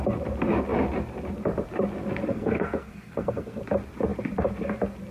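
Wire-edged fabric ribbon rustling and crinkling in short, irregular scratches as hands pull and shape the loops of a bow.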